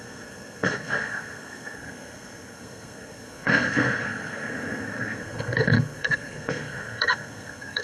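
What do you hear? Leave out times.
Aerial firework shells going off.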